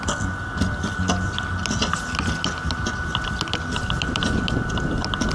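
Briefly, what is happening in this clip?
Wind rumbling on the microphone.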